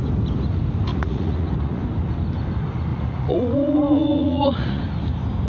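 Wind rumbling on the microphone, with a faint click about a second in as a putter strikes a golf ball. Near the middle a woman's voice gives one drawn-out, wavering exclamation.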